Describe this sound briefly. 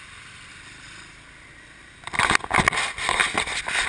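Steady road and wind noise heard from the back of a moving motorbike taxi.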